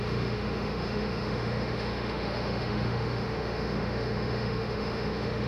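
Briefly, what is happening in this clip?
Ship's engine-room machinery running: a steady drone with a constant low hum.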